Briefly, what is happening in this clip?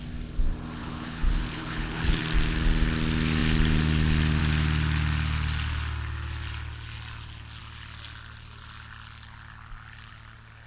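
Single-engine light propeller airplane at full power on its takeoff run.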